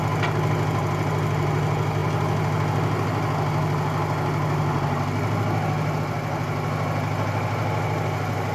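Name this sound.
tractor engine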